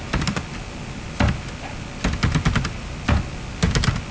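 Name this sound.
keyboard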